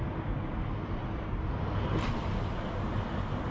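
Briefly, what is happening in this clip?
Steady low outdoor rumble like distant traffic, with a fishing cast from a spinning rod.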